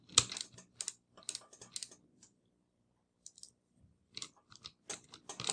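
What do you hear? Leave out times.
Screwdriver turning a screw into the centre of a vacuum cleaner motor.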